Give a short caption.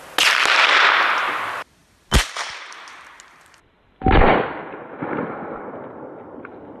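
Suppressed .22 LR rifle firing a CCI segmented hollow point.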